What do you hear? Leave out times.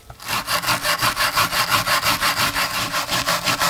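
Hand wire brush scrubbing rust and dirt off a metal Navaja knife handle piece on a wooden board, in fast back-and-forth strokes.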